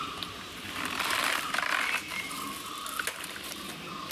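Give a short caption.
A knife hacking into and peeling apart the fibrous, layered sheaths of a banana plant's trunk. Bursts of tearing and rustling.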